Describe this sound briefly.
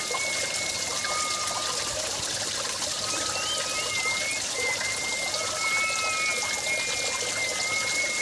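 Stream water trickling steadily among rocks.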